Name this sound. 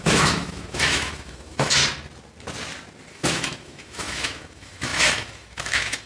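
footsteps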